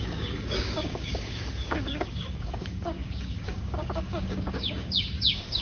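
Free-range chickens clucking as they forage, with chicks peeping in short, falling high notes. The peeping grows louder near the end, at about three peeps a second.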